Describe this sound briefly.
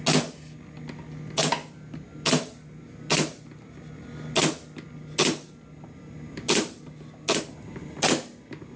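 Ridgid 23-gauge pneumatic micro pin nailer firing 3/4-inch pins into bamboo chair trim.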